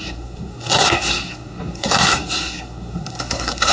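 Kitchen knife slicing through a red onion onto a plastic cutting board, three slicing strokes about a second apart.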